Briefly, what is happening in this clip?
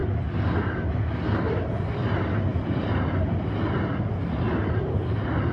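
Container wagons of a long freight train rolling past close by.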